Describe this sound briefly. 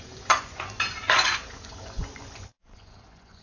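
Steel spoon clinking and scraping against a kadhai while stirring a thick keema and potato gravy, in a few scattered knocks.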